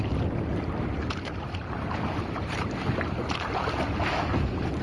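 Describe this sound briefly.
Wind rushing over the microphone with sea water washing against a small wooden outrigger boat: a steady noisy rush with irregular brief splashes and gusts, and no engine running.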